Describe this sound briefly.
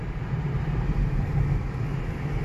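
A 2017 Ford Mustang's engine and road noise heard from inside the cabin.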